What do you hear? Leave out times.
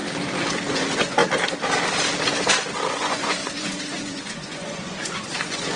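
Excavator-mounted hydraulic concrete crusher (Betonbeisser) biting through reinforced concrete: irregular cracking and crunching of breaking concrete, with sharp snaps and two longer stretches of loud crunching and grinding, over the steady hum of the excavator's engine.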